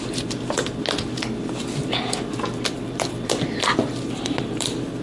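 Slime being squeezed and kneaded by hand, making irregular small sticky clicks and crackles.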